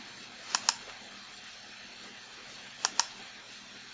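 Two faint pairs of computer mouse clicks, about two seconds apart.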